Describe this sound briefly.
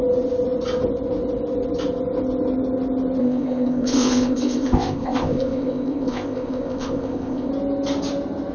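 Riding in the driver's cab of the ABe 4/4 641 electric railcar as it runs along the track: a steady whine from the drive that rises a little in pitch.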